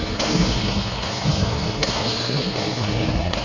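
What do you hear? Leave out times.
Badminton rally.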